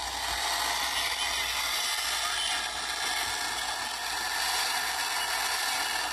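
A home-built two-transistor 80-meter regenerative receiver playing band noise through its speaker: a steady, loud hiss and static with no clear signal.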